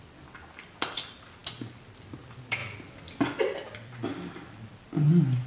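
Wet mouth sounds of someone sucking on a hard lollipop: sharp lip smacks and tongue clicks at irregular intervals, with a short hum of enjoyment near the end.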